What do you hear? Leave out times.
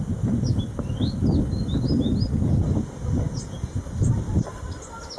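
Small birds chirping.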